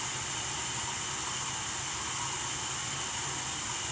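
A steady, even hiss with a low hum beneath it, unchanging throughout.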